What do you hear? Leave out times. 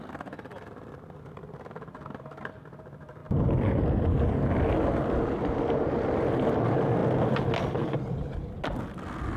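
Skateboard wheels rolling over pavement with a steady rumble.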